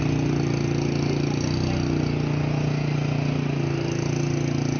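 Motor scooter engine running steadily at low speed, a constant low hum.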